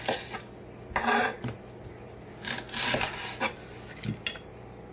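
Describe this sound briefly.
Kitchen knife cutting an onion into wedges on a wooden cutting board.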